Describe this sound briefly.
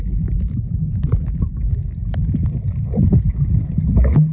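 Muffled underwater sound of water churning past a moving underwater camera's microphone: a loud, uneven low rumble with scattered faint clicks.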